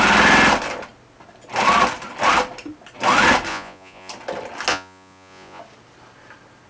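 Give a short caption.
Electric domestic sewing machine stitching a seam in short bursts.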